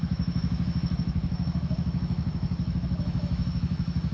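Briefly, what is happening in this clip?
Road traffic on a city street: a steady low rumble of engines and tyres.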